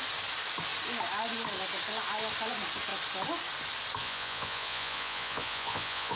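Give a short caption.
Broccoli stir-frying in a hot nonstick pan: a steady sizzle with the scraping and tapping of a wooden spatula turning the florets.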